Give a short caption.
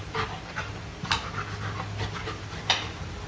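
Golden retriever panting with her mouth open.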